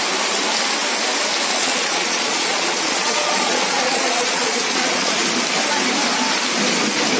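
Rain falling steadily, a constant hiss, with faint voices of people talking in the background.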